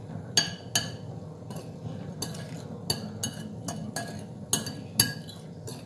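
Spoon stirring corn salad with mayonnaise in a glass bowl, clinking against the glass about ten times at an irregular pace, each clink ringing briefly.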